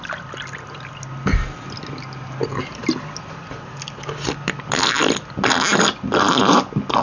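Close-miked wet eating sounds of bone marrow and slimy ogbono soup: small clicks and smacks, then four short slurps in the second half.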